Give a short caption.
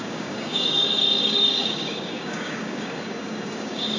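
Rose-ringed parakeets calling over a steady background hum.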